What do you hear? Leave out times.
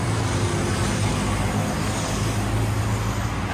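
City street traffic: a vehicle engine hums steadily under general road noise.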